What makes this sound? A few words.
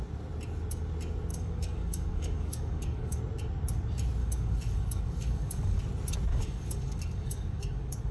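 turn signal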